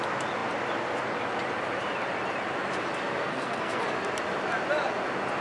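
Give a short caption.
Steady running of an idling truck engine, with people talking faintly behind it.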